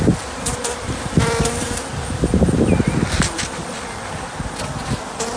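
Honeybees buzzing at an open hive, with one bee's hum briefly close about one and a half seconds in. Low rumbles and a couple of sharp knocks, the louder one about three seconds in.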